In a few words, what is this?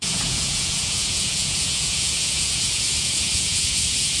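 hiss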